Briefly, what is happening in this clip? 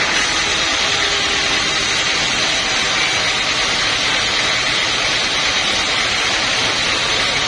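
Band sawmill running steadily, its blade sawing lengthwise through a dry teak log.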